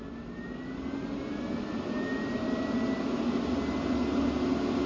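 Electric radiator fan spinning up under a PWM speed controller as its speed is slowly turned up, drawing close to 6 amps. Its rushing air and a thin whine rise steadily in pitch and loudness.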